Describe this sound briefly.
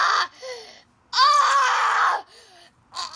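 A boy screaming.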